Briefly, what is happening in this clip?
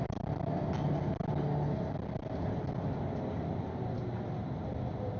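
Transjakarta bus in motion heard from inside the cabin: steady engine drone and road rumble.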